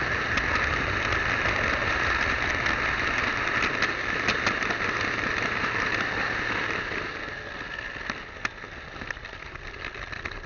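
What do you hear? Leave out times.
Model train running on its track, heard close from a camera riding on it: a steady motor whine and wheel rumble on the rails.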